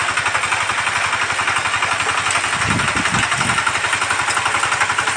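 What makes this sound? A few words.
power tiller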